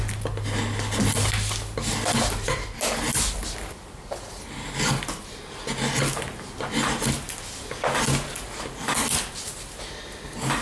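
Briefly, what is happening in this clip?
Hand carving tool shaving and cutting wood in repeated short strokes at an uneven pace.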